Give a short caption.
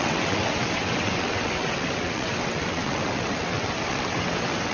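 Steady rushing of water tumbling over rocks in a forest stream, with waterfall spray.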